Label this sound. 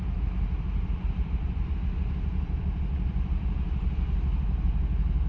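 ship engine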